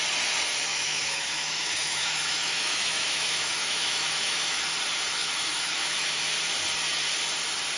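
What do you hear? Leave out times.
DeWalt angle grinder spinning up and grinding back MIG weld on a steel forklift axle: a steady whine under the rasp of the disc on the metal.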